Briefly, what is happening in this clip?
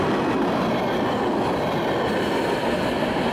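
Freight cars of a CSX mixed freight train, tank cars and covered hoppers, rolling past close by: a steady loud rumble and clatter of wheels on the rails, with brief wheel squeals now and then.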